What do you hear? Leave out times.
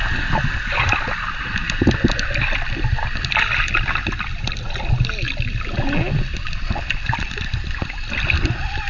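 Water heard through a camera held underwater: a muffled rumble of churning, bubbling water with frequent dull knocks as swimmers move beside it.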